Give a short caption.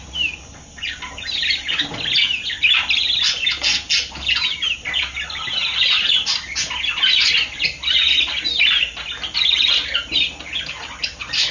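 Caged budgerigars chirping and chattering.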